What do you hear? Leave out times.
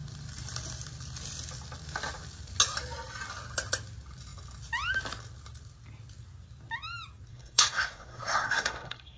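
Metal spatula scraping and knocking in a steel wok as noodles are stir-fried over a gas burner, with faint sizzling.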